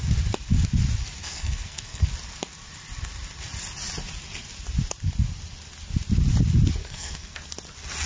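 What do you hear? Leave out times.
Skewered meat sizzling over hot coals, with irregular low thumps.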